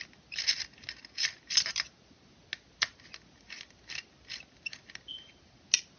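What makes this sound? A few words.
hex key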